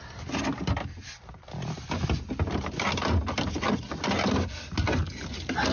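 Broken hard-plastic dashboard pieces being worked loose and pulled out by hand: an irregular run of clicks, knocks and rattles of plastic on plastic.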